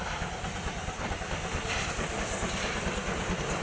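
Steam locomotive hauling coaches along the track, running with a steady rumble.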